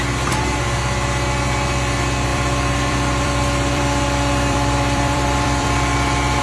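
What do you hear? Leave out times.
Hydraulic power unit of a car crushing machine running with a steady hum.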